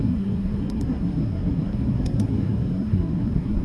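Computer mouse button clicked four times, each click a pair of quick clicks as the button is pressed and released, over a steady low hum.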